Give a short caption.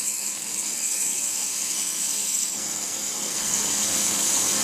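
Belt grinder running with a steady high hiss of the abrasive belt while a small forged steel blade is ground to a Scandinavian bevel.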